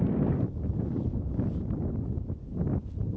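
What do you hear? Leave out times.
Footsteps of hikers through tussock grass under a heavy low rumble on the microphone.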